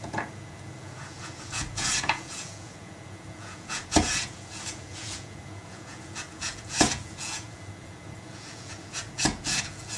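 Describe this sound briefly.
Kitchen knife cutting a kabocha squash on a wooden cutting board: the blade grates through the hard rind and dense flesh, and each stroke ends in a knock on the board, repeated at irregular intervals.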